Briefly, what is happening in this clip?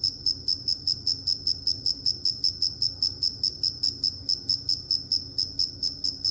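A cricket chirping, a steady run of short, high chirps in quick succession.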